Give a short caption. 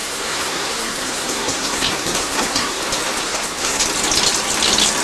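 Shower running: a steady spray of water falling on a person and the tiled floor, with uneven splashing.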